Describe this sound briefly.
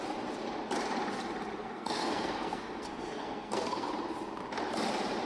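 Tennis ball struck by racket strings and bouncing on an indoor hard court during a baseline rally.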